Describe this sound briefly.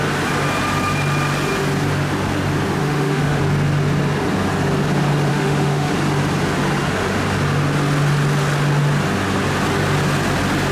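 Double-deck RER electric commuter train moving slowly alongside the platform, its electric traction equipment giving a steady low droning hum that swells and eases.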